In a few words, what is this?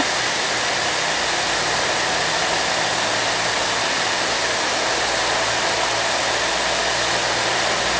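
truck engine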